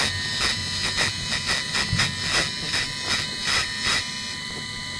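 Lathe turning POM stock, played back sped up twenty-fold: a high, dense buzz with a regular pulsing of about three beats a second that settles to a steadier buzz near the end.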